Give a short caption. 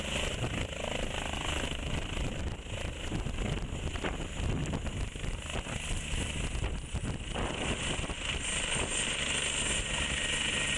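Eurocopter EC120 Colibri helicopter's single-turbine engine and rotor, loud and continuous with a rapid chopping beat, as it descends and lands.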